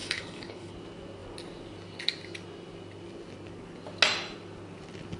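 Light taps and clinks on a metal pan: two small clicks near the start, a faint one midway, and one louder, sharp knock with a short ring about four seconds in, over a steady low hum.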